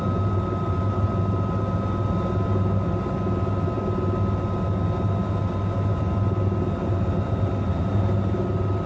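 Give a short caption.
AH-1Z Viper attack helicopter in flight, heard from inside the cockpit: the loud, steady drone of its rotor and twin turboshaft engines, with several steady whining tones over it.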